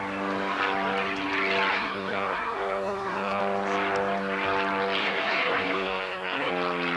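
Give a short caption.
Single-engine propeller aerobatic plane flying a display overhead, its engine droning with a note that rises and falls several times as it climbs, dives and turns.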